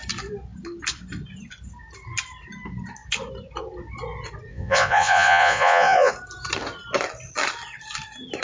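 A rooster crows once about four and a half seconds in, one call of about a second and a half that falls at its end. Short crisp crunches and clicks of fried baby crab being chewed run around it.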